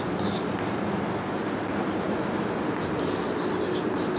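Chalk scratching on a blackboard as words are written, with a few light taps of the chalk.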